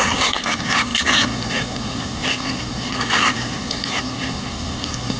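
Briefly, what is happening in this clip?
Night insects trilling as a steady high tone over a low steady hum.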